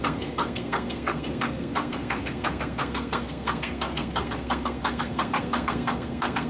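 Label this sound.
clicking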